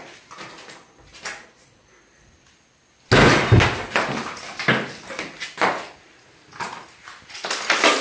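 A sudden loud bang a little over a third of the way in, then a run of knocks, scrapes and rustles as a bamboo back-basket and other household containers are shifted around on a concrete floor. Before the bang there are only a few faint clicks.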